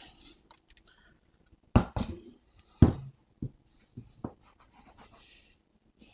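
Metal amplifier chassis handled and set down on a wooden workbench and wooden blocks: two loud knocks a little after one and a half and two and a half seconds in, then a few lighter taps, with soft rustling of handling around them.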